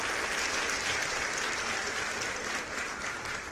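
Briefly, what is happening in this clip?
A group of people applauding.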